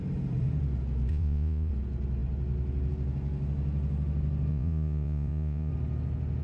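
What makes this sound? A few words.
bus engine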